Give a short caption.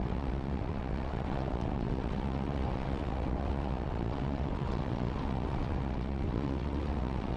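Steady rumbling road noise from a vehicle driving on an unsealed dirt road: tyres on the loose gravel surface mixed with wind.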